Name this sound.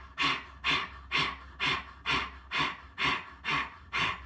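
breathing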